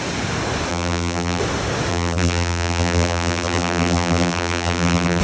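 Rushing water of a mountain river and waterfall: a steady, even roar that jumps louder about two seconds in.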